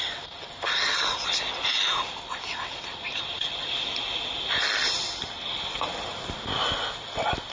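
Two people whispering in short breathy bursts, with pauses between, over a steady faint hiss.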